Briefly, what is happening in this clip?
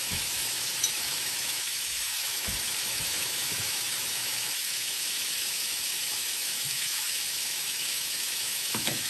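Battered chicken wings deep-frying in a saucepan of hot oil: a steady sizzle, with a few brief clicks and knocks.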